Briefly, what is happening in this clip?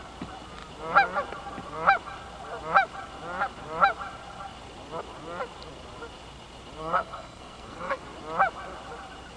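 A flock of Canada geese honking.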